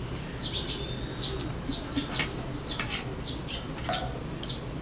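Small birds chirping over and over in short high notes, with a few light clicks of a spoon and fork against a plate.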